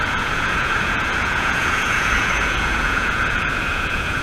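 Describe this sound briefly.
Steady riding noise of a road bike on the move.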